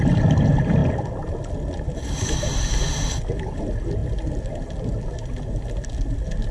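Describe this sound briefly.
Underwater sound of a scuba diver breathing through a regulator.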